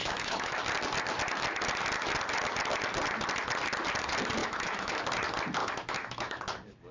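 A room audience applauding, many hands clapping steadily for about seven seconds before it dies away.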